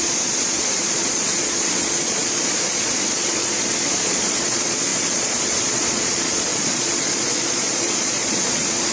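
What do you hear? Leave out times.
Steady mechanical hum and hiss of a Jakob Müller RAM 500 tape measuring and rolling machine running in a textile factory.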